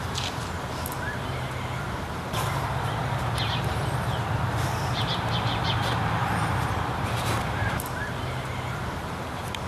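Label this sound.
engine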